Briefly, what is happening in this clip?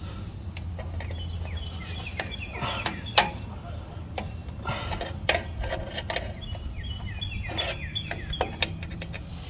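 Small metal clicks and clinks from a Ford F150 rear drum brake's adjuster assembly, lever and spring as they are worked by hand.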